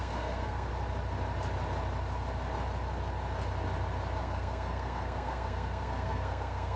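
Fishing boat's engine running steadily: an even, low drone.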